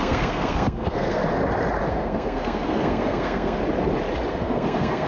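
Fast-flowing river water rushing, a loud, steady noise with a brief dip about a second in.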